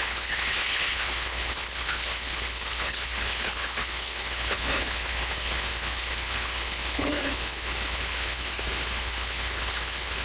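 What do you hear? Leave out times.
Ground-beef patties under a heap of thinly sliced onions sizzling steadily in a hot cast iron skillet as they are smashed flat with a metal spatula.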